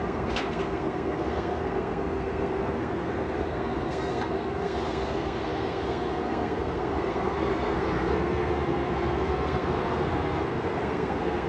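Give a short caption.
A pair of GE B23-7 diesel locomotives, each with a twelve-cylinder FDL engine, running as they roll slowly past.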